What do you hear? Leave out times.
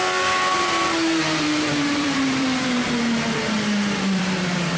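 BMW motorcycle engine driving the roller of a MAHA dynamometer in a dyno run.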